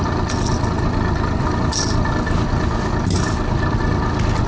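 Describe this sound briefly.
Honda 30 hp four-stroke outboard motor running steadily.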